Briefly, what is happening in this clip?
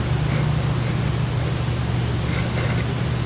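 A pen writing on a paper tag: faint, irregular scratches of the tip against the card, over a steady low hum.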